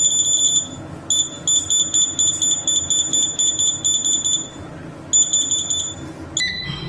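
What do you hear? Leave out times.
Crown Xavier 5.6 kW hybrid inverter's touch keypad beeping as its keys are pressed to scroll through a setting. The beeps are rapid and high-pitched and come in three runs.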